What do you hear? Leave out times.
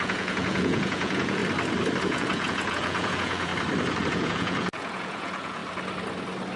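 Kubota RT120 walking tractor's single-cylinder diesel engine running with a fast, even knocking beat while it pulls a loaded trailer.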